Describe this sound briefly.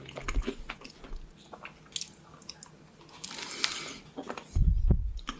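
A cream puff's crisp choux pastry shell being pulled apart by hand.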